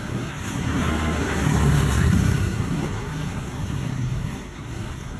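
A passing road vehicle's engine, growing louder to a peak about one and a half seconds in and then fading, over a steady background noise.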